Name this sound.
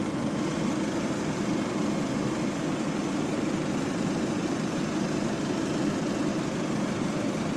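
bus cooling fan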